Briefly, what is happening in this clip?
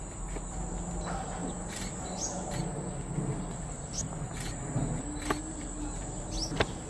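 Insects, crickets or cicadas, droning steadily at a high pitch.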